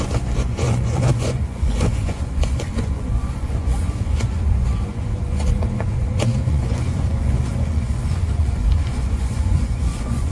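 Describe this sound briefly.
Cabin noise of a double-decker coach on the move: a steady low engine and road rumble, with scattered light knocks and rattles from the cabin.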